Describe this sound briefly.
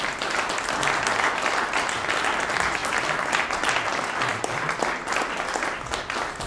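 Audience applauding.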